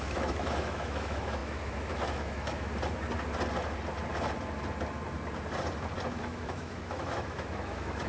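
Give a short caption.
Bulldozer at work: a steady, deep diesel engine note under an irregular clatter of steel tracks and loose stone.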